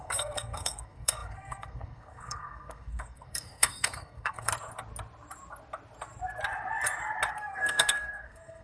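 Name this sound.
gear puller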